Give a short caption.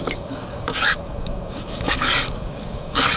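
Knife cutting raw pork neck on a cutting board: irregular sharp knocks of the blade hitting the board between short rasping slicing sounds.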